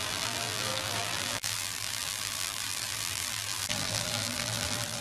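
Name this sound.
frying pan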